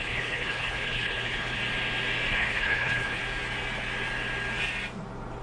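Small electric motor and gears of an N scale Kato MP36PH diesel locomotive whining steadily as it runs around the track, with wheel-on-rail noise. The whine drops away sharply about five seconds in.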